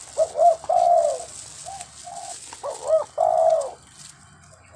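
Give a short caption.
Doves cooing in repeated phrases of low, arching coos.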